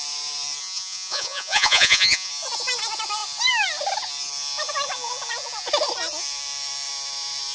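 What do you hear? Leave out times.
Electric hair clipper buzzing steadily as it cuts through a beard.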